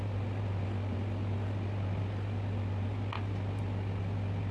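Steady low hum under hands working on a PVC-pipe motor housing, with one sharp click a little over three seconds in as pliers are used on the pipe.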